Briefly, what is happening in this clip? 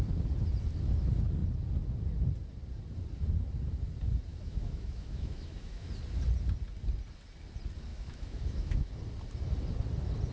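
Low rumble of a Lockheed C-130 Hercules's four turboprop engines as it flies past and away, with wind buffeting the microphone.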